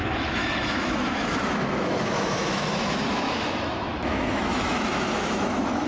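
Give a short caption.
Jet airliners flying low overhead on final approach to land: a loud engine roar with high whining tones that slide down in pitch as each aircraft passes.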